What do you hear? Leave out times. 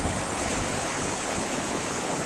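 Shallow stream rushing over rocks: a steady, even hiss of running water, with a few brief low bumps.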